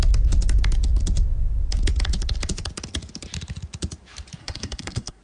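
Rapid computer-keyboard typing, a fast patter of key clicks in three runs that stops abruptly near the end. Under the first half runs the fading low rumble of a deep boom.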